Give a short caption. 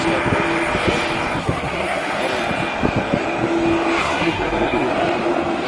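Helicopter engine running steadily on the ground, a constant noisy drone with a steady hum.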